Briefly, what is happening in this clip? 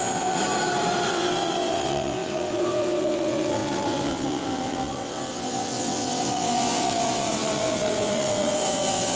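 Electric commuter train pulling into a station platform and braking, its running noise carrying a whine that slowly falls in pitch as it slows.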